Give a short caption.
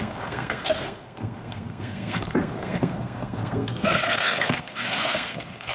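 Rustling and handling noise from a handheld camera being moved about, with scattered light clicks and knocks.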